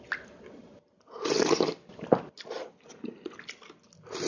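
Close-miked eating of spicy ramen: chewing and small mouth clicks, with two louder hissing slurps, about a second in and near the end, as broth is taken from a wooden spoon.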